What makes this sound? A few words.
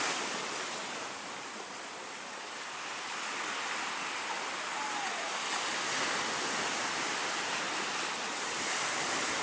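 ocean waves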